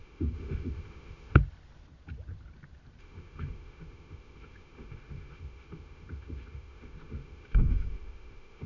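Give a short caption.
Small waves lapping and slapping against a kayak's hull, in irregular low thumps and splashes with a few sharper knocks.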